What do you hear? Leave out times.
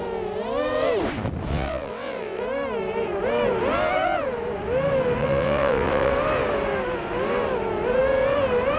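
FPV racing quadcopter's brushless motors whining, the pitch rising and falling constantly with throttle changes through the turns.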